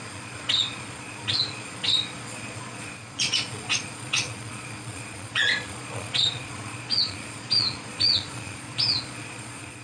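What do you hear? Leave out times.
Brown-throated sunbird (kolibri kelapa) calling.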